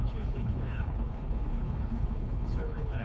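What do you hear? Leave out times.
Steady engine and tyre drone inside the cabin of a 2004 Seat Ibiza 1.8 20V turbo cruising on an open road, with faint voices over it.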